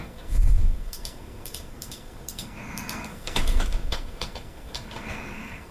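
Computer keyboard and mouse clicks: scattered sharp clicks of keys and buttons, with a couple of dull low thumps about a second in and near the middle.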